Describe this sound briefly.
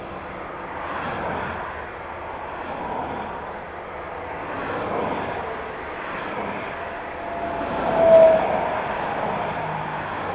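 Twin-engine jet airliner engines running on the runway: a steady rumbling roar that swells and eases as the aircraft taxis and begins its takeoff run.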